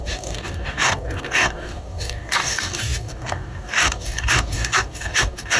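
A brush combing out strands of yarn to fluff them into fur: about ten faint, short scratchy strokes at uneven intervals, a little stronger in the second half.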